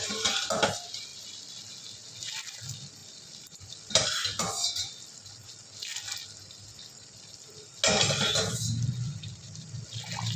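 Jaggery syrup poured through a metal strainer into a pan of hot roasted semolina, liquid splashing in a few bursts. The longest and loudest pour comes near the end.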